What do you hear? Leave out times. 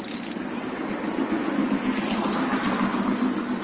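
Road traffic going by: vehicles swell and fade one after another, with a few sharp clicks.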